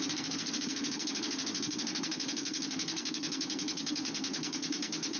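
Power hammer running as it forges a red-hot steel railroad spike, with a fast, even beat over a steady machine hum.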